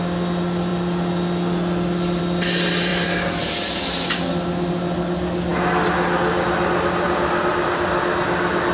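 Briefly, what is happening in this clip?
Kuraki KBT-11WA CNC horizontal boring mill running under its program, with a steady electrical and hydraulic hum.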